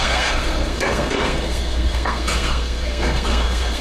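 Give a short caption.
Metal pots, pans and utensils clattering: irregular knocks and scrapes over a steady low hum.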